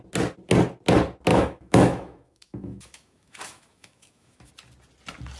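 Repeated thunks of a rod-shaped tool being struck down through paper onto a hard surface, about two and a half a second, then fainter scattered taps and a soft rustle near the end.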